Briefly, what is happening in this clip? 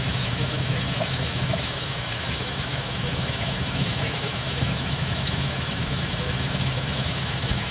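Kitchen faucet running a steady stream into a sink while small metal hand-plane parts are rinsed under it by hand.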